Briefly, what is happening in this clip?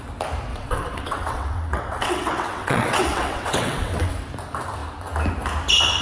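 Table tennis ball striking the bats and the table: an irregular series of sharp clicks.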